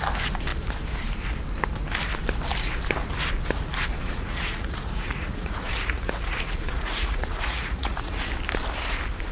path of seasons, june meadow, piramida - evening walk
with book in my hand, birds and crickets allover, distant owl, meadow turning its color into dry straw
Maribor, Slovenia, June 2014